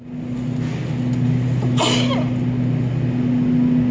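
A woman sneezing once into her shirt about two seconds in, a short muffled burst, over a steady low electrical hum.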